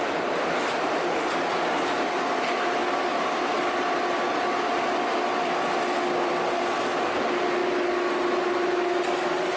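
Euromac MTX CNC turret punch press running, a dense continuous clatter. A steady whine with overtones joins in about two seconds in and grows stronger toward the end.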